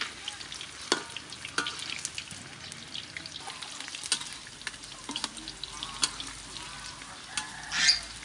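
Meatballs deep-frying in hot oil in an aluminium wok, a steady crackling sizzle, with a metal ladle stirring through them. A brief louder noise about eight seconds in; the sizzle cuts off suddenly near the end.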